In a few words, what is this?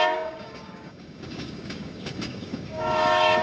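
train horn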